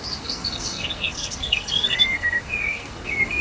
Soundscapes > Nature
A recording at RSPB Campfield marsh.